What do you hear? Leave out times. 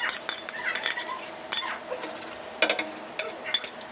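A metal spatula clicking and scraping against a kadai while stirring cream into thick curry gravy.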